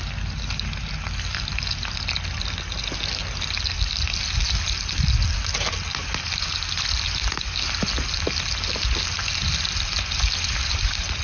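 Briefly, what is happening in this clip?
Camp cooking: scattered sharp clicks and knocks over a low steady rumble.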